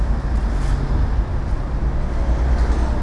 Szewska, Srem - side street construction
construction workers renovating side of a building and installing insulation panels. i went towards this place intrigued by chirps of a bird that you can hear throughout the recording. a man walks up to me asking if a pet store is open on Saturday. (Roland R-07 internal mics)